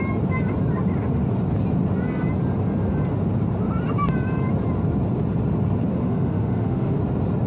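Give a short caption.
Steady jet airliner cabin noise on approach, the engines and airflow running at an even level, heard from a window seat with the flaps extended.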